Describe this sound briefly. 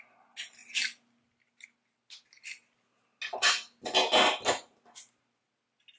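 Plastic spool of 18-gauge craft wire being handled while a length of wire is pulled off it.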